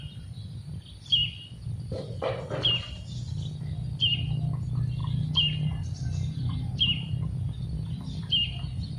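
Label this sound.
baby bird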